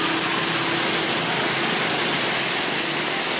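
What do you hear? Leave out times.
Road traffic on a wet street.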